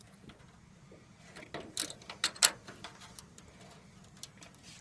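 Metal clicks and knocks from the hand-operated wing-fold hinge and lock of a Grumman F4F Wildcat being worked as the wing is folded. A quick cluster of sharp clicks comes about two seconds in, the loudest just after, with a few lighter ticks before and after, over a low steady hum.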